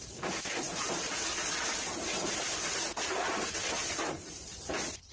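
Garden hose spraying water over a car, a steady hiss that swells and fades as the spray sweeps across the bodywork, cutting off about five seconds in.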